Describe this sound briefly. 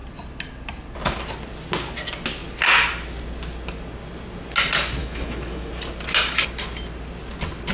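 A spoon knocking, clinking and scraping against containers while stirring cut fruit in juice. There are scattered knocks.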